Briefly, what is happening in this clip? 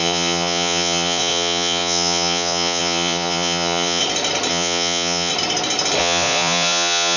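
Stihl MS150 TC-E top-handled chainsaw's small two-stroke engine being revved up and let fall back to idle several times, with long stretches at high revs.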